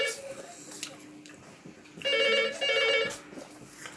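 Telephone ringing in a double-ring pattern: a pair of short trilling rings ends just as the sound starts, and another pair comes about two seconds in.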